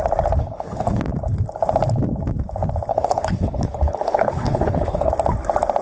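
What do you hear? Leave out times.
Muffled underwater sound: a steady droning hum with irregular low rumbles of moving water.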